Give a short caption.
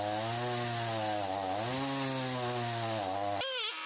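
Gas chainsaw in a chainsaw mill ripping a maple log, running steadily under load, its chain filed with the rakers (depth gauges) removed.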